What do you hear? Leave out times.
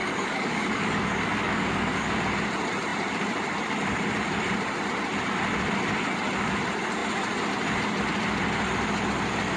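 Circular sawmill's engine and drive running steadily at idle, with no cut being made.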